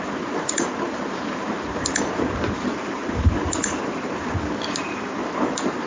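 Computer mouse clicking: about five sharp clicks spread a second or so apart over a faint steady hiss, with a dull low thump about three and a half seconds in.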